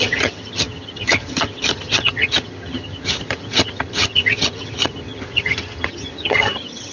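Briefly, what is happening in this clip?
Knife slicing a small red onion on a wooden block.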